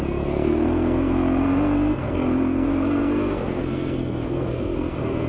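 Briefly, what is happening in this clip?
Dirt bike engine on a trail ride.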